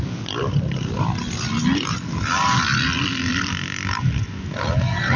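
Several motocross bikes' engines revving on the track, the pitch climbing as riders open the throttle about two seconds in and again near the end.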